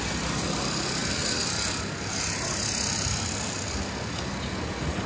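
Steady city street noise with traffic passing.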